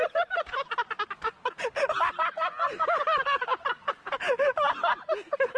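A man laughing hard, in long runs of quick bursts.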